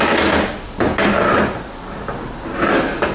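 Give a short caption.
Metal parts of a transmission valve body being handled on a steel workbench: several sharp clicks and short scraping, sliding sounds in separate bursts.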